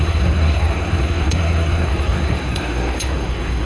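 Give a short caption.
Light metallic clicks and clinks of a hand tool being worked against a timing belt and its tensioner pulley, over a steady low hum.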